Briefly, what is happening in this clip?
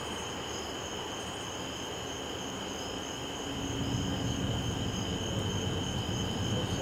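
Steady chorus of crickets.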